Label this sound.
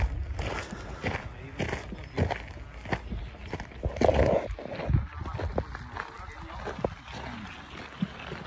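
footsteps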